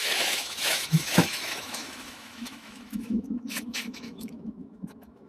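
Leafy cut laurel branches rustling loudly as they are handled and dropped onto a pile for about two seconds, then quieter rustles with scattered light clicks and snaps.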